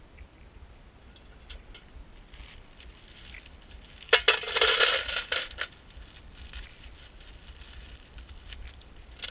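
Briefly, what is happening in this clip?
Crinkling plastic of ice-cube bags being handled and twisted, with ice cubes cracking and clattering as they are pushed out into a plastic bucket.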